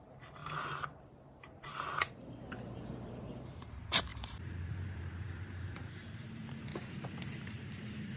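Handling noises of blue painter's tape being pulled and pressed around a polymer rifle magazine: two short rasping pulls and a click, then a sharp loud click about three and a half seconds in, followed by faint rubbing over a low steady hum.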